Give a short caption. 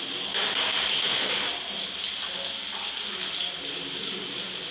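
Shower water spraying onto a tiled floor, steady throughout.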